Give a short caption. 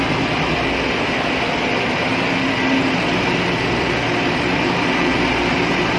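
Steady loud ship engine-room machinery noise, a constant drone with a low hum underneath, heard from inside the main engine's scavenge space.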